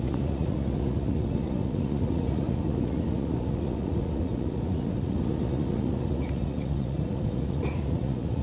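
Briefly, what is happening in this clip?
Steady cabin noise of a jet airliner on final approach, heard from a window seat over the wing: engine and rushing airflow, with a faint steady hum.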